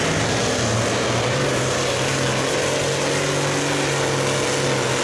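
Modified John Deere classic super stock pulling tractor's engine running flat out under load while dragging the weight sled. It holds a loud, steady, even pitch, with the dirt and sled noise mixed in.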